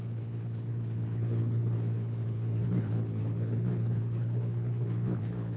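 A steady, low droning tone held on one note, with a rich, buzzy stack of overtones. It wavers slightly about three seconds in and again near the end.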